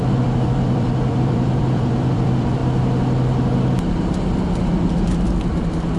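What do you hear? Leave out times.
Vehicle at highway speed heard from inside the cab.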